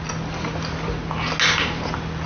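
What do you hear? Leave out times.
Cutlery clinking and scraping on plates while eating: about a dozen light, irregular clicks.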